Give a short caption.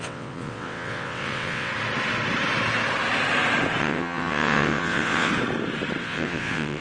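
Diesel locomotive approaching under power, its engine noise growing steadily louder.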